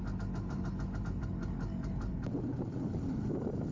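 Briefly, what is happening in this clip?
Two-stroke motorcycle engine running steadily.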